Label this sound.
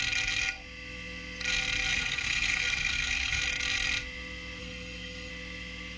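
hard drive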